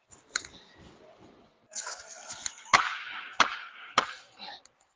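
Goalie's hockey stick slammed repeatedly against the ice and net in frustration: a string of sharp cracks, the three loudest about half a second apart around three to four seconds in.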